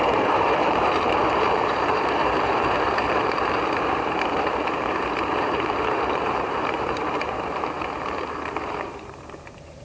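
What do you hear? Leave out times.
Model train coach wheels and locomotive running along the track in a steady rumble, heard from on board. The rumble eases as the train slows.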